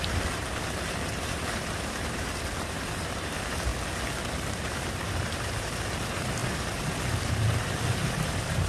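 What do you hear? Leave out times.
Steady rain falling on a puddle, a dense patter of drops splashing into the water.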